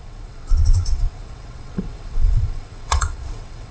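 Computer keyboard keystrokes as a search is typed and entered: a few quiet clicks with dull low thumps, and one sharper click a little after three seconds in.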